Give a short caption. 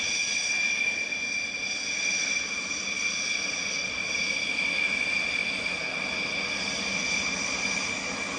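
Dassault Rafale's twin turbofan jet engines running at taxi power: a steady high-pitched whine over a continuous rushing noise.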